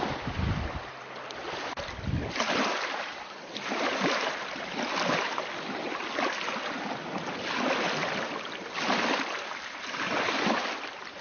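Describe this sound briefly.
Small waves washing up on a pebble beach.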